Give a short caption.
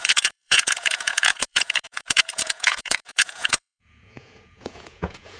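Engineered hickory flooring boards being handled and pressed into adhesive: dense, irregular clattering and knocking of wood on wood.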